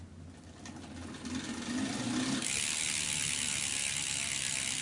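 Foam-filled Dura-Ace 7800 disc rear wheel spun up by hand-cranking on a Tacx turbo trainer. After a single click, the wheel and trainer roller whir up to speed and settle into a steady hiss and hum about two and a half seconds in, with the freehub ratcheting.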